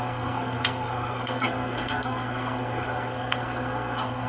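Button presses on SEQURE HT140 hot tweezers while the temperature setting is dialed: about half a dozen sharp clicks, some followed by a short high beep.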